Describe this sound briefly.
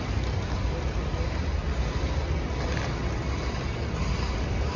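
Steady outdoor traffic noise: a continuous low rumble with a hiss over it.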